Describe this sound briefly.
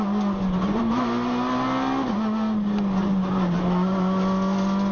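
Citroën C2 R2 Max rally car's four-cylinder engine heard from inside the cabin, driven hard through the gears.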